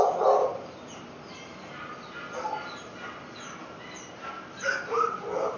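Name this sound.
dog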